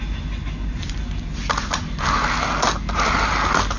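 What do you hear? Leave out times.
Scattered clicks, taps and rubbing from a wooden toy train engine with metal axles being handled in the fingers, set down and pushed by hand along a tabletop.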